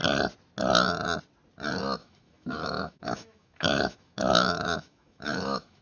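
Domestic pig grunting again and again, about a dozen short and drawn-out grunts with brief pauses between them.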